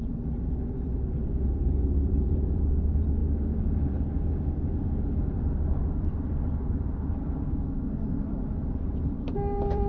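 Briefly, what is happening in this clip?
Van's engine and road noise heard from inside the cab, a steady low rumble.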